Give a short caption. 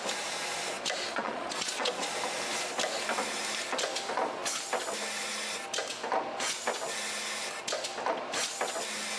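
Automatic syringe labeling machine running: a steady mechanical whir with constant clicking and clatter as syringes are fed through and rolled past the labeling rollers.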